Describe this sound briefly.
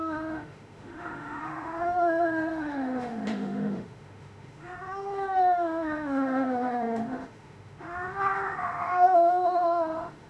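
Female calico cat in heat yowling.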